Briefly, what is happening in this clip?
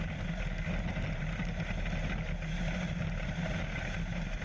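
Bobsleigh runners on the ice track at speed: a loud, steady noise that does not let up.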